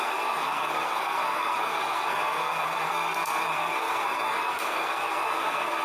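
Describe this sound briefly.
Simulated engine idle played through the onboard sound module's small speaker of an HG P408 RC Humvee, running steady and unchanging.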